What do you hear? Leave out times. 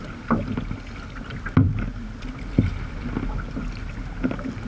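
Sea kayak moving through choppy water.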